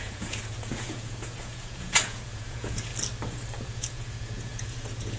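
Scattered light clicks and taps of plastic pill bottles being nosed and pawed by a cat, the sharpest click about two seconds in, over a faint steady low hum.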